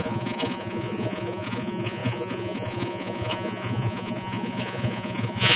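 Steady low hum with a few faint ticks. Near the end a loud hiss starts suddenly.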